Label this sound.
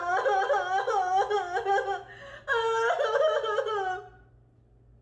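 woman's voice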